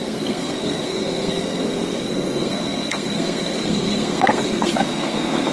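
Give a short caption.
Sharp, irregular metal clicks and taps of a scraper picking hardened carbon deposits out of a diesel engine's intake manifold ports, over a steady low hum.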